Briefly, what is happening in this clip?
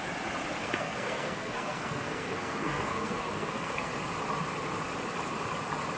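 Shallow river water running over small rock cascades: a steady, even rush of flowing water.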